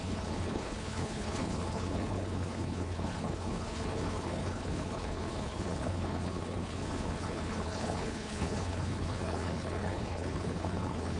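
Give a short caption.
3DR Solo quadcopter's motors and propellers whirring, picked up by the camera riding on the drone.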